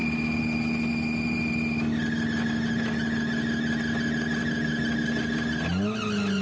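Off-road racing buggy's engine held at high revs while the car sits in deep mud, with a brief dip and rise in revs about five and a half seconds in.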